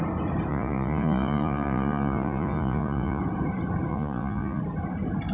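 Unbalanced three-armed fidget spinner whirring as it spins between the fingers, over a steady low hum inside a car.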